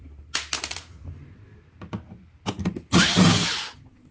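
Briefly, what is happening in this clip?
Workbench handling of an opened flat-screen TV.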